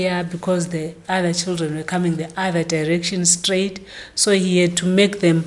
Amakhosi Cultural Centre, Makokoba, Bulawayo, Zimbabwe - Thembi Ngwabi talks history in her new production…
I had been witnessing Thembi training a group of young dancers upstairs for a while; now we are in Thembi’s office, and the light is fading quickly outside. Somewhere in the emptying building, you can still hear someone practicing, singing… while Thembi beautifully relates many of her experiences as a women artist. Here she describes to me her new production and especially the history it relates…
29 October 2012